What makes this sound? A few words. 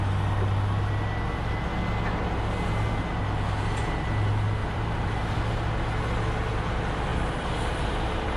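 diesel engine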